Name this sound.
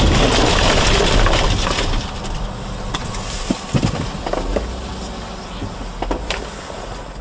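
crash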